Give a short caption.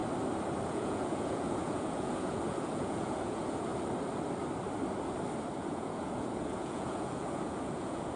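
Big ocean waves breaking onto the beach.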